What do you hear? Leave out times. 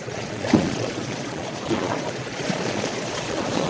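Small lake waves lapping and splashing against the shore in irregular slaps.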